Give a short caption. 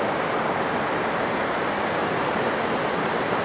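Ocean surf washing up a sandy beach: a steady rush of breaking waves and foam.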